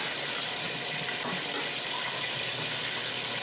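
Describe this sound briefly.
Cornstarch-coated chicken wings frying in hot oil: a steady sizzling hiss.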